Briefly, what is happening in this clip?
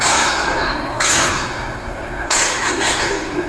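Steel longsword blades clashing in sparring: about six sharp clanks spread out, some ringing on briefly, echoing in a large hall.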